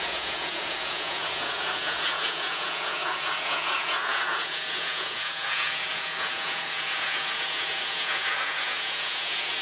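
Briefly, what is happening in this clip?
TESI 40 Eco Line sodablaster nozzle blasting baking-soda abrasive with compressed air onto weathered wood, a loud steady hiss.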